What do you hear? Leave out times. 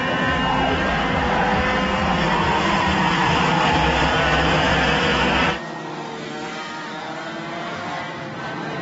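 Pack of IAME X30 125cc two-stroke kart engines racing past, their pitch rising and falling as they accelerate and brake.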